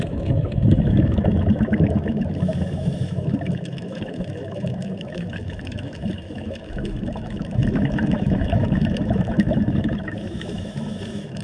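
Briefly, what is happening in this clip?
Scuba diver breathing through a regulator underwater: exhaled air bubbling out in rumbling surges.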